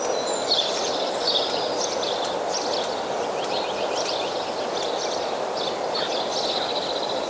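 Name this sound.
birds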